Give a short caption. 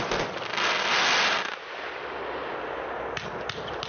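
Consumer compound firework battery (the VuurwerkTotal Partyraiser) firing continuously, shot after shot launching and bursting overhead.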